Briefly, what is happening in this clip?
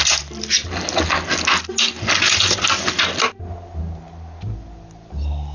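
Person slurping and chewing noodles from a bowl of noodle soup: wet slurps and clicking mouth sounds.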